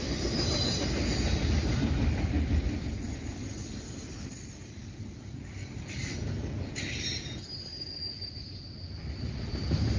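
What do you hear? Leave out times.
Freight train of double-stack intermodal well cars rolling past at speed: a heavy rumble of wheels on rail, with a thin high wheel squeal at times. The loudness swells and dips as the cars go by.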